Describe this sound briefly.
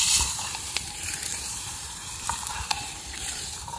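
Food cooking in a metal mess tin over an open campfire, with a utensil stirring and scraping against the tin over sizzling.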